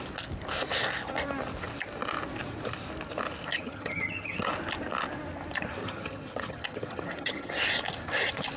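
A person eating curried pork ribs, biting and gnawing meat off the bone: an irregular run of sharp wet clicks, lip smacks and sucking sounds.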